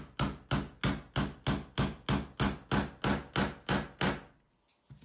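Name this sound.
hammer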